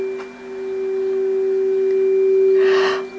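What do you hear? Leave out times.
A tuning fork rings with one steady tone whose loudness swells and fades in slow waves, without being struck again.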